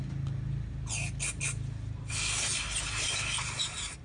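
Aerosol carburettor cleaner spraying from its can into a motorcycle fuel-injection throttle body: a few short hisses about a second in, then a longer steady hiss from about halfway.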